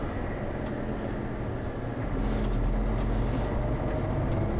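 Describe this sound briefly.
A 510 bhp HGV's diesel engine running at low speed, heard from inside the cab as the truck crawls and turns.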